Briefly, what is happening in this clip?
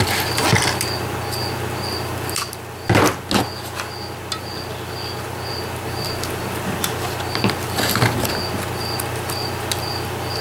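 Hands handling paper, ribbon and trims: a few scattered rustles and taps.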